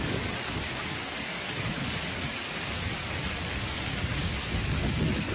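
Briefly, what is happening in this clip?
Hail and heavy rain pelting wet concrete pavement: a loud, dense, steady hiss of impacts, with low rumbles swelling and fading beneath it.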